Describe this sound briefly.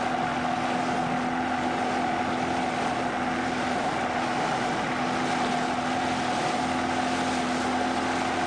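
A fishing boat's engine running steadily under way, with the hiss of water rushing past the hull and wake.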